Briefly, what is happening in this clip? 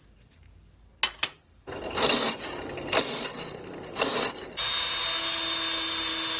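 Metalworking tools on a steel knife blank. First come bursts of quick rubbing or scraping strokes.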